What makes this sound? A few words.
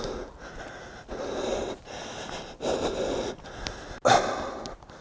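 breathing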